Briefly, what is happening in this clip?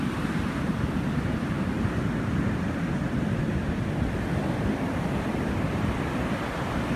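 Rough, wind-lashed surf crashing steadily on a sandy beach, with strong wind buffeting the microphone.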